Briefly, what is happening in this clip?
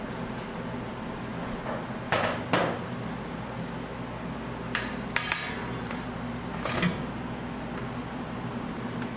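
Metal knocks and clanks from a stainless-steel chocolate guitar cutter and a metal tray as a chocolate slab is set onto the cutter's base.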